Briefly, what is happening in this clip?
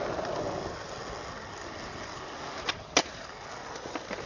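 Skateboard wheels rolling over pavement and concrete.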